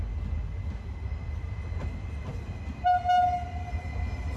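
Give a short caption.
Elron Stadler FLIRT electric multiple unit sounds two short horn toots.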